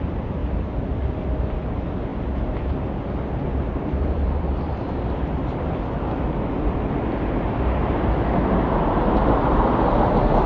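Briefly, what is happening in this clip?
City street traffic: a steady low hum of passing cars.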